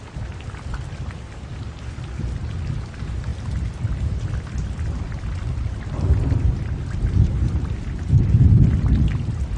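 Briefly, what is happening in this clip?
Steady rain falling, with rolling thunder.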